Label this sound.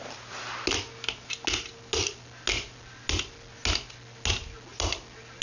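clicks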